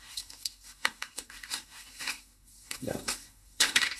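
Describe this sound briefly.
Cardboard and plastic packaging crackling and clicking as a small plastic sensor is pressed out of its card insert.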